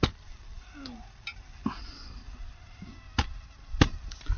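Small twig-and-leaf cooking fire crackling, with scattered sharp pops and snaps, about five loud ones spread over a few seconds, as a fish grills on a stick over it.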